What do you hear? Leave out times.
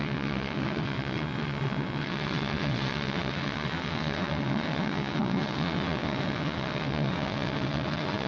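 Moscow Metro 81-765 'Moskva' train accelerating, heard from inside the car: wheels rumbling on the rails under a traction-motor whine that rises in pitch as the train gathers speed.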